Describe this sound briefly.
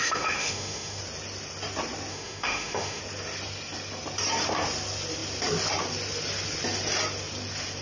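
Boiled mushroom pieces going into a hot aluminium kadai of masala.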